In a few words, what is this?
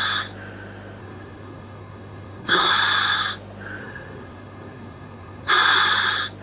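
scuba regulator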